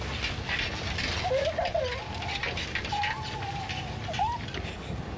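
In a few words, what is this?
whine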